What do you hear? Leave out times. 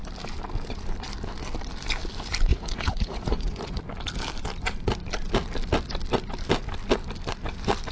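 Close-miked eating of braised pig's trotters: steady wet chewing and biting of sticky skin and gristle, many short smacks and crunches.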